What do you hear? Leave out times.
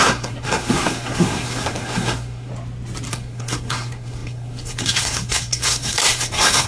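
Foil wrappers of Panini Certified basketball card packs being torn open and crinkled in bursts, with the cards handled in between. A steady low hum runs underneath.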